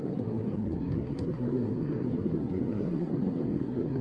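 Steady low roar inside an Airbus A320's cabin during the climb after takeoff: jet engine noise and rushing airflow, even and unbroken.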